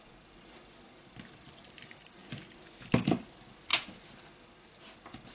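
A few small clicks and taps from a disassembled smartphone and its parts being handled. The loudest are a knock about three seconds in and a sharp click about a second later.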